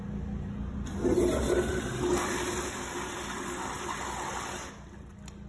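Commercial flush-valve toilet flushing: a loud rush of water starts about half a second in, strongest at first, and cuts off shortly before the end.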